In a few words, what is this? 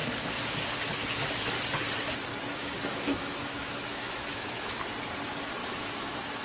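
running water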